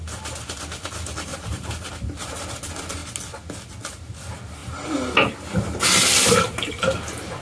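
Shaving brush scrubbing lather over a beard, a soft scratchy rubbing, then a knock about five seconds in and a short burst of tap water running for under a second.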